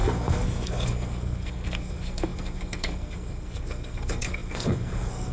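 A few faint, scattered clicks and taps from a ratchet wrench and hands working on a Buick Roadmaster engine while its spark plugs are removed, over a low steady hum.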